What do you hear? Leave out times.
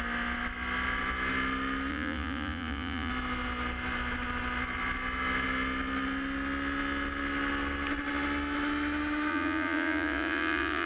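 Sport motorcycle engine at high revs under hard acceleration, heard through an onboard camera with heavy wind rumble.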